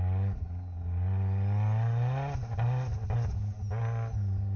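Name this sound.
car engine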